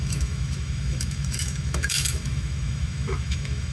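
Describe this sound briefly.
Scattered light clicks and short metallic clinks from tiny screws, a small screwdriver and an aluminium enclosure and its panel plates being handled on a desk, a few ringing briefly.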